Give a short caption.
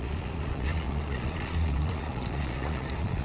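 Wind buffeting the microphone with a low rumble.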